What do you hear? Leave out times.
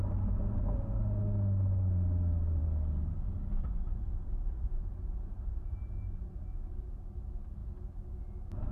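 2005 Nissan 350Z's V6 through a Scorpion un-resonated cat-back exhaust with Y-pipe and high-flow sports cats, heard on the move: the note rises under acceleration and falls away off the throttle several times.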